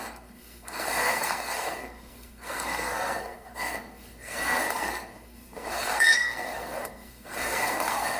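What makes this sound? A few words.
mug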